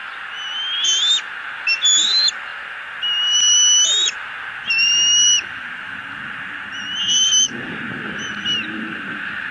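Bald eagle giving a series of about six high, thin piping calls, each lasting under a second, some rising slightly in pitch, over a steady hiss.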